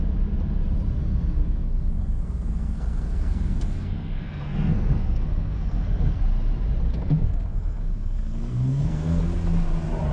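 Volkswagen Crafter van's diesel engine and road noise, heard from inside the cab while driving at low speed. Towards the end the engine speeds up and eases off again, its pitch rising and then falling.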